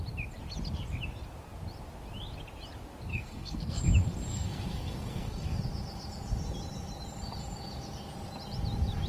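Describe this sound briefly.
Outdoor ambience of several small birds chirping and singing in short rising and falling notes, over a low fluctuating rumble.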